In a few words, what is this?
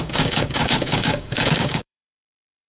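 typewriter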